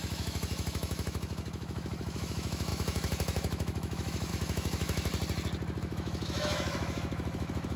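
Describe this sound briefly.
A large homemade circular sawmill running with a steady mechanical drone while its big blade rips lengthwise through a teak log. The cutting noise rises and falls as the log is pushed through, and there are a few sharp knocks.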